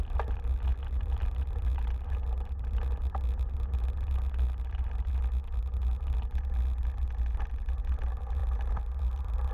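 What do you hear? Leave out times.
Heavy wind rumble on the microphone during a fast bicycle ride over a leaf-strewn dirt path, with tyre noise and scattered clicks and rattles over the bumps.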